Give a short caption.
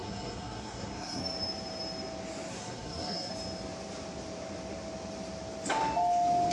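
MTR M-Train metro car from inside, running with a steady whine and rail noise as it comes to a stop.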